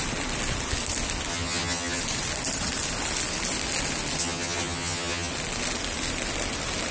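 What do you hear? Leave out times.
Steady rain falling on a wet street and pavement, with many small drop ticks scattered through it.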